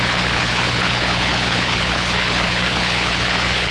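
Steady low-level hiss with a faint low hum, the background noise of an old 16mm film's soundtrack.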